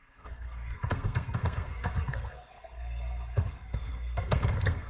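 Typing on a computer keyboard: two quick runs of keystrokes with a short pause between them, and a sharper single click near the end.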